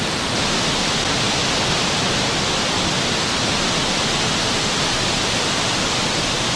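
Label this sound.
hiss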